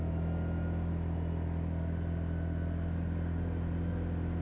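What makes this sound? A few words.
vehicle engine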